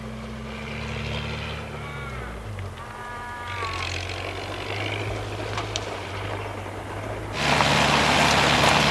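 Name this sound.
four-wheel drive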